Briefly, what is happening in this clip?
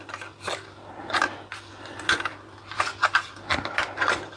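Irregular small clicks, taps and light scraping as the thin metal shielding is pried off and handled around the board of an opened Acer laptop charger.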